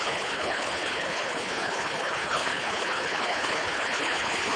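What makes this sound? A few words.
rain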